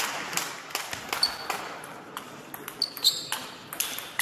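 Table tennis rally: the ball clicking off bats and table about three times a second, some hits with a short high ping, echoing in a large hall.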